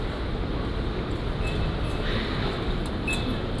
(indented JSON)
{
  "title": "Tainan Station, 台南市東區 - Footsteps",
  "date": "2017-02-18 09:16:00",
  "description": "From the station platform, Footsteps, Through the underground passage, Go to the station exit",
  "latitude": "23.00",
  "longitude": "120.21",
  "altitude": "22",
  "timezone": "GMT+1"
}